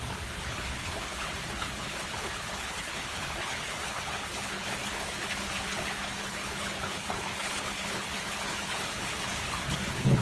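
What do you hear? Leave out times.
Heavy rain falling steadily.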